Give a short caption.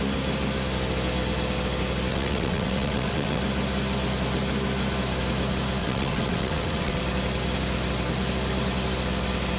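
Single-stage Toro Snow Commander snowblower's two-stroke engine running steadily.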